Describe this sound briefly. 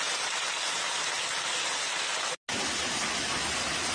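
Heavy hailstorm with rain: a loud, steady hiss of hail and rain pelting down.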